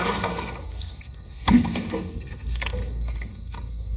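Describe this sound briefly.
Metal ladle stirring and scooping thick beef curry in a metal pot: about seven short bursts of sloshing sauce with clinks of the ladle against the pot.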